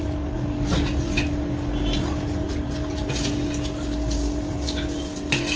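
Eating sounds: a spoon clicking and scraping on a steel plate and chewing of chatpate, in scattered irregular clicks over a steady low hum.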